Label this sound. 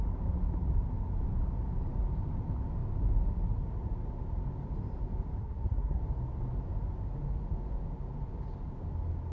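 car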